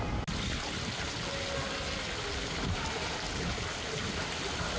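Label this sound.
fountain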